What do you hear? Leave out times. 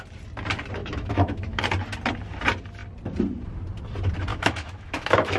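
Dry-ice-frozen sound-deadening mat cracking and snapping as it is broken off a Datsun 210's steel floor pan, with pieces clattering onto the metal.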